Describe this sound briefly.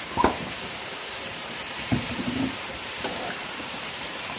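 Chopped tomatoes and onions sizzling in hot oil in a frying pan, stirred with a metal spoon.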